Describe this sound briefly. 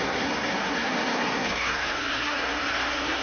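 Foley Belsaw Sharpall grinding wheel grinding the bevel on a steel wood-chipper flail blade.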